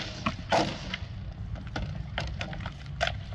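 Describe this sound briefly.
Weapons striking shields and armor in armored combat: a series of sharp wooden knocks.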